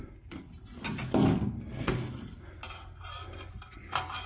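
Metal dipstick rod clinking and scraping against the steel filler neck of a tractor fuel tank as it is worked down to measure the fuel. A few separate knocks, the loudest just over a second in.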